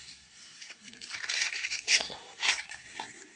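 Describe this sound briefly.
Pumpkin vines and leafy ground cover rustling and crunching in irregular bursts as they are walked through and pushed aside with a cutlass.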